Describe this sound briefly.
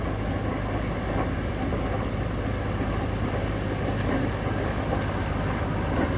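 Diesel engine running steadily as a low, train-like drone from the passing pontoon and its tug, slowly growing louder.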